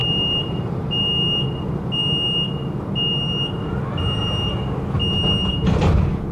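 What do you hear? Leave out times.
Tram's electric drive whine dying away with a short falling glide as it halts.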